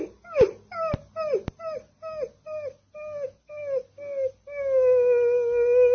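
Alaskan Malamute puppy howling: a run of about a dozen short yelping calls, each falling in pitch, then one long steady howl held for nearly two seconds.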